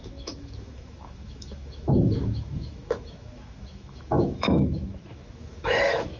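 Drinking water from a glass: a light clink of the glass, then a few loud gulping swallows. A breathy exhale follows near the end.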